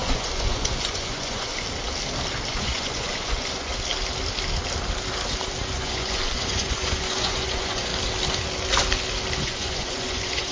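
Wind rumbling on the microphone outdoors, with a faint steady hum from about three and a half seconds in and a single click near the end.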